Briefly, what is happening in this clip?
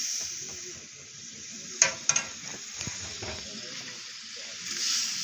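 A long wooden paddle stirring broth in a metal pot over a wood fire, against a steady hiss.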